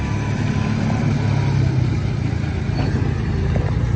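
A tractor's engine running steadily, a little louder for a moment about a second in.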